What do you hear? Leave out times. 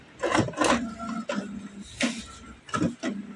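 Canon Pixma G-series ink-tank printer initialising as it powers up into service mode.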